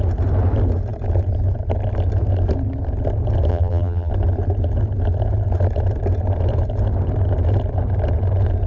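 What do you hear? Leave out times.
Mountain bike riding a trail: wind rumbling on the camera microphone over tyre noise.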